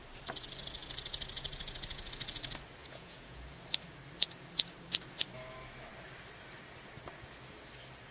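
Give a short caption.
Needle-felting handwork.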